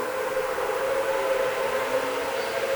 Gold Cup 2020 ... Sidecars practice ... dpa bag MixPre3 ...